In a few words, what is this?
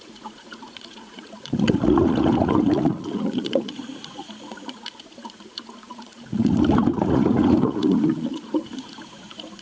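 scuba bubbles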